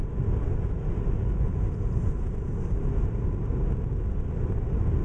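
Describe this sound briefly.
Road noise of a car driving at highway speed, heard from inside the cabin: a steady low rumble of tyres and engine.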